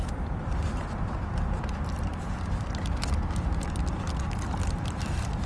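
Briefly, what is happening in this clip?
Chewing close to the microphone, many small irregular mouth clicks, over a steady low rumble inside a car's cabin.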